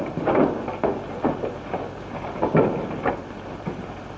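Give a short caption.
A wooden door and its planks being battered and broken through: a run of knocks and thumps.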